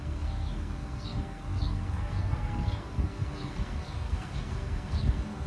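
A small bird calling with short, falling chirps, about two a second, over a low steady background rumble.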